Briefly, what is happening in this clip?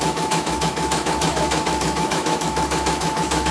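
CNY E900 portable embroidery machine stitching a test design after a parts replacement, its needle going in a rapid, even beat.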